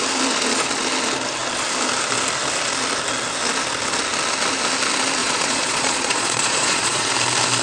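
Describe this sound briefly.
Tomyvic 6-inch cordless mini electric chainsaw running steadily under load, its chain cutting through a log.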